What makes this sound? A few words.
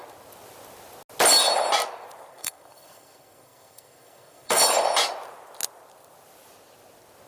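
revolver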